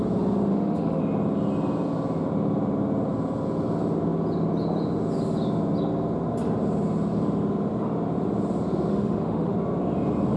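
Keihan electric commuter train at the station platform, giving off a steady hum made of several held tones, with a couple of faint clicks.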